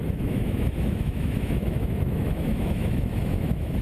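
Wind buffeting the microphone of a camera on a moving motorcycle, over the steady running of a Suzuki DR800's big single-cylinder engine. The loud rumble holds even, with no change in speed.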